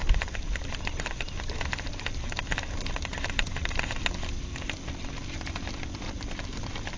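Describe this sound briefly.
Daiwa Pixy baitcasting reel cranked in two stretches, a light whirring hiss, over a steady rumble of wind on the microphone and scattered small clicks and ticks.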